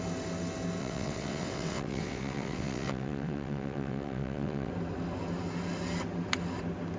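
A steady low mechanical hum with background noise, a faint high tone that stops about one and a half seconds in, and a single sharp click near the end.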